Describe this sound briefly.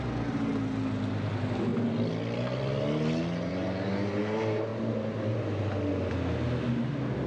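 High-performance supercar engine accelerating hard through the gears in a tunnel. The pitch climbs and drops back at each upshift, several times over.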